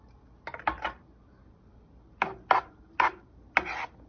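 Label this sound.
spoon and pan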